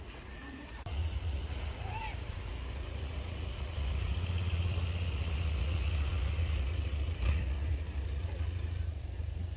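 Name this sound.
car engine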